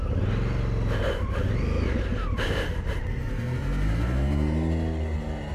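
BMW R1200 GS Adventure's boxer-twin engine running, then revving up and back down about three and a half seconds in as its rear wheel spins in dry grass and dirt during a tight turn.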